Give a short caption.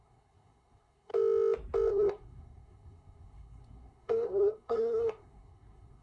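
British-style double ringback tone from a mobile phone's speaker, an outgoing call ringing out unanswered.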